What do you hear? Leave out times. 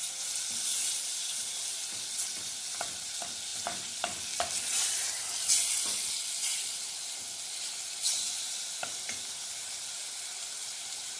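Chicken breast pieces sizzling as they fry in oil in a stainless steel pot, a steady hiss.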